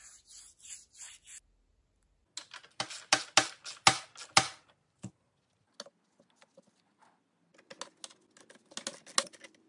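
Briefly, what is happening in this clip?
Metal parts and hand tools on a motorcycle front fork being taken apart: a stretch of rhythmic scraping.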